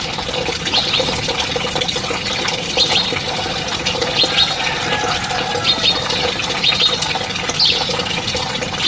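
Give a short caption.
House sparrows chirping again and again in short, quick notes over a steady rush of running water.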